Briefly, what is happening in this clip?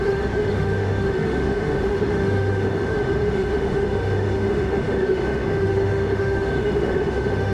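Tupolev Tu-154B-2's three Kuznetsov NK-8-2U turbofan engines running steadily at low power, heard inside the cabin while taxiing.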